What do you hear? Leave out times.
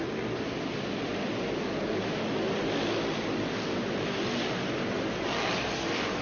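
Several speedway motorcycles running on an ice track, their engines revving unevenly throughout, mixed with voices from the crowd in the hall.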